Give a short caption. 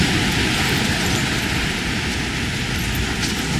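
Small ocean waves breaking and washing up a sandy shore, under a steady low wind rumble on the microphone.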